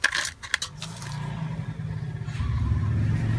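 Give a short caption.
Hands scrubbing whole fish with coarse salt in an aluminium bowl: irregular scraping and crunching of salt grains and scales against the metal, with occasional sharper knocks.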